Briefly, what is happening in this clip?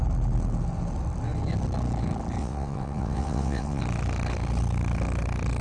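Steady low rumble of a vehicle engine running, with street noise.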